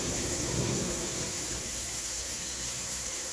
Sound effects > Natural elements and explosions
THUN-Samsung Galaxy Smartphone Lighting, Rippling, Distant, CU Thunder Boom Nicholas Judy TDC
Distant lighting rippling and close perspective thunder booms.